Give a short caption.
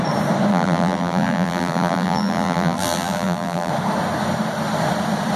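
Steady hum of a new MBTA Red Line subway train standing at the platform with its doors open, its ventilation and auxiliary equipment running.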